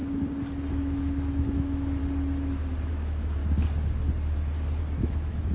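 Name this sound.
ship engine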